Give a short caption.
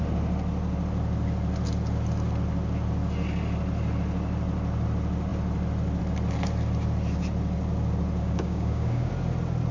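Jeep engine running steadily at low idle while crawling over rocks.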